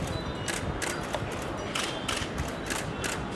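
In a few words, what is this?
camera shutter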